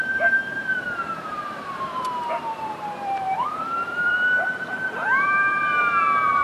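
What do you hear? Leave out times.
Emergency vehicle sirens wailing. Each wail rises quickly, holds.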